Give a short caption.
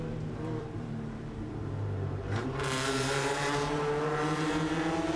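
A Spec Miata race car's four-cylinder engine heard from inside the cabin, revving up and falling back again and again at low road speed.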